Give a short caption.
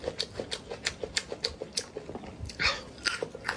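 Close-miked chewing and crunching of chili-sauced green beans, a steady run of small crisp crackles and wet mouth sounds.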